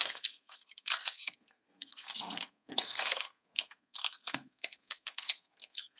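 Crunching and rustling of the boxes' cardboard and plastic packaging being handled, in about a dozen irregular short bursts.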